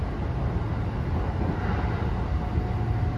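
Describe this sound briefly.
Kintetsu 9000 series electric train running at speed, heard from inside the passenger car: a steady low rumble of wheels on rail with a faint whine over it, and a few brief knocks.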